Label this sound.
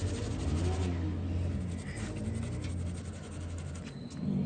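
toothbrush scrubbing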